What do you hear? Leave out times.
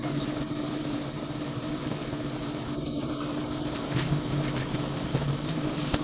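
Bicycle tire being worked onto its rim by hand.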